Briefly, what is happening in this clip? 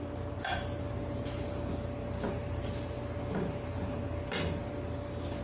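Hands rolling date balls in desiccated coconut in a wooden bowl and handling the dishes.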